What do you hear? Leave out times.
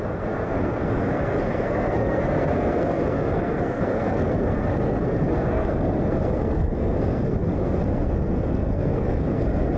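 Honda CB500X motorcycle riding, its parallel-twin engine note faintly rising and falling under heavy wind rush on the camera's microphone.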